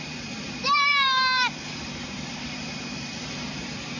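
A young child's single high-pitched squeal, about a second in and lasting under a second, with a slight fall in pitch.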